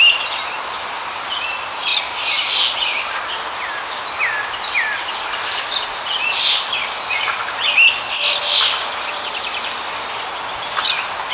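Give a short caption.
Many small birds chirping, with quick short calls coming thick and fast over a steady background hiss.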